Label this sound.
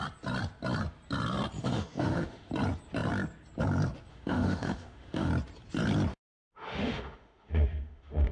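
wild animals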